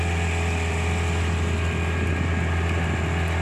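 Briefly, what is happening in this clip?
Small outrigger tourist boat's engine running steadily under way, a constant low drone.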